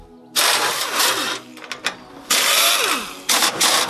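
Handheld pneumatic drill run in three short bursts, each ending with its pitch falling as it spins down.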